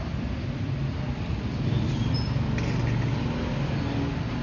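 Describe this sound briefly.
Busy street ambience: a steady low rumble of passing traffic, with voices in the background and a few scattered clicks.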